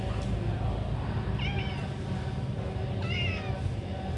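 An orange tabby cat meowing twice, two short calls about a second and a half apart, over a steady low background hum.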